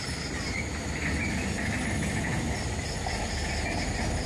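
A low vehicle-engine rumble grows gradually louder. Insects chirp faintly in an even pulse above it.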